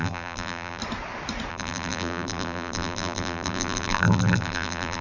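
Quick, irregular clicking of computer keys, several clicks a second, with a short voiced hum about four seconds in.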